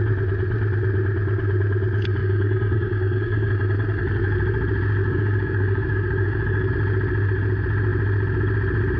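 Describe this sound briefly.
Royal Enfield Meteor 350's single-cylinder engine running steadily as the motorcycle rides along.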